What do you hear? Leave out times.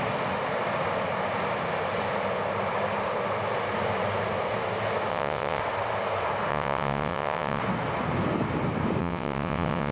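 Twin-engine turboprop aircraft landing.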